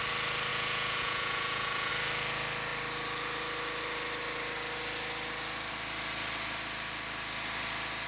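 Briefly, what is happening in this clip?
Briggs & Stratton 875EX 190cc OHV engine of a gas pressure washer running steadily, with the hiss of the water jet. Its pitch dips briefly a few times and glides back up. It is running smoothly and strongly again after its fuel system was cleaned.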